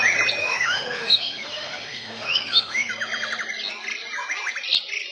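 Several caged white-rumped shamas (murai batu) singing at once: fast overlapping trills, whistles and chirps. A steady low hum underneath stops a little past halfway.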